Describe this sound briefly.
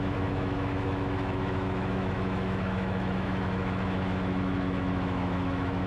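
2020 Hustler Fastrak 54-inch zero-turn mower running steadily while cutting grass: a constant engine drone whose low tones swell and fade slightly.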